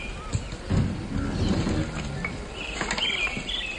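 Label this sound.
birds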